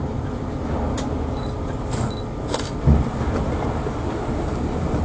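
Bus engine and road rumble heard from inside the cabin as the bus pulls in to a stop, steady and low, with a few light clicks and rattles and a single thump about halfway through.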